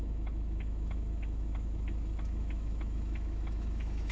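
Car engine idling with a steady low hum, and over it a light, regular ticking about three times a second. A sharper click comes near the end.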